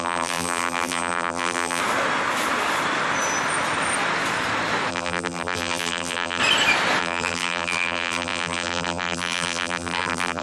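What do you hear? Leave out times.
Steady hum of city street traffic heard from high above, a continuous wash of engines and tyres.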